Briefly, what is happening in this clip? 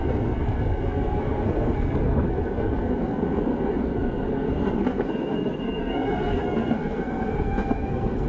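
Backfire Zealot electric skateboard rolling over pavement: a steady rumble and hiss from the wheels.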